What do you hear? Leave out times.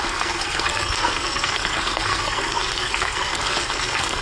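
Water pouring from a bamboo spout onto stones, a steady splashing stream.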